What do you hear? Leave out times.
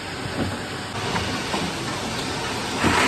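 Ice plant machinery running: a belt-driven ice crusher and a bucket elevator carrying crushed ice, a steady mechanical noise that changes at several cuts.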